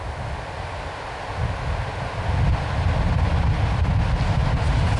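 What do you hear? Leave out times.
Wind buffeting the microphone.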